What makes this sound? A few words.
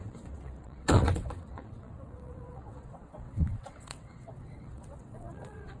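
chicken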